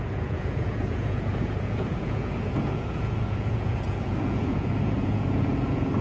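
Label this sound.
engine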